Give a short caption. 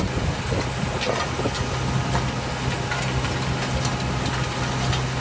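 Tractor engine running steadily while pulling a row-crop cultivator, with clicking and rattling from the implement.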